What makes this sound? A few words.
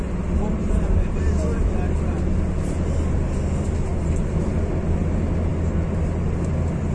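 bus engine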